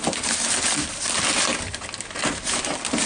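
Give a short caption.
Plastic moisture-barrier sheet crackling and rustling as it is peeled by hand off the inner metal of a Mercedes-Benz W116 door, in uneven spurts of irregular crackles.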